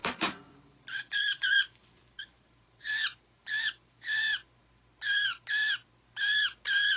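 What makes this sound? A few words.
budgerigar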